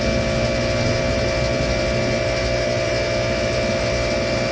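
Small aquarium powerhead pump humming steadily, a constant electric drone with several fixed tones.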